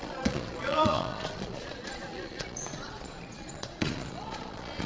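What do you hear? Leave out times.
Youth basketball game in a gym hall: a basketball bouncing on the court, scattered knocks and shouting voices.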